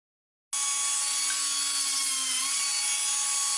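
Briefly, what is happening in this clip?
Air die grinder with a small abrasive disc running at speed and blending the corners of a machined metal part: a steady high whine over a hiss.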